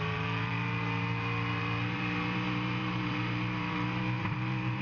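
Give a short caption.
Burnout car's engine held at high revs while the rear tyres spin in a burnout, loud and continuous.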